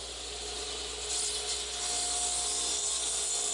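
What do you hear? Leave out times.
A few knocks.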